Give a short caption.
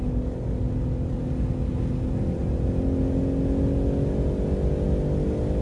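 2023 BMW M3 Competition's twin-turbo straight-six under hard acceleration through the gears.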